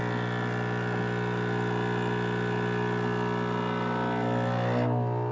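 Espresso machine's vibratory pump humming steadily as it pushes water through the portafilter during a shot. About four and a half seconds in, the hiss over the hum drops away and the hum carries on.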